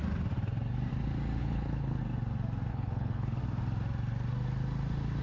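Small two-wheeler engine running steadily while riding, a loud, even low engine note with road and air noise over it.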